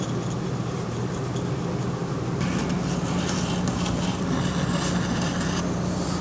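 Wooden edge slicker rubbed back and forth along the cut edge of a leather watch strap, burnishing it: a scratchy rubbing that starts a little before halfway and stops shortly before the end. A steady low hum runs underneath throughout.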